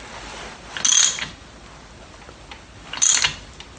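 Ratchet wrench clicking in two short bursts about two seconds apart as a spark plug is turned into a Norton Commando cylinder head: the final quarter turn after the plug bottoms out, crushing its sealing washer.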